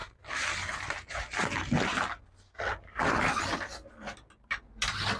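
Plastic packaging rustling and crinkling as it is handled, in four short bursts with a few light clicks between them.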